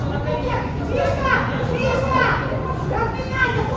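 Young teenage rugby players shouting and calling to each other on the pitch: several high-pitched shouts, about one a second, with no clear words.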